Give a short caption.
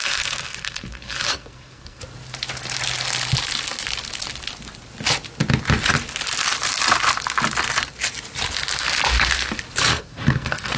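Hands squeezing and kneading foam-bead slime: green foam beads pressed into thick white slime and soft brown clay. The beads give a crackling, crinkling noise that comes in waves with each squeeze, with a few sharp pops.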